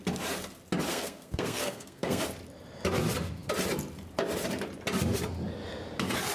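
Repeated scraping and rustling strokes with light clatter, roughly one every half second to a second, as debris is brushed off a car's bare metal floor pan.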